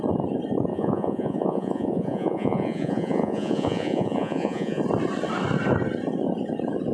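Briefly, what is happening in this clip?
Steady road noise of a moving car heard from inside the cabin: tyre and engine noise at an even level, with a faint thin high tone running above it.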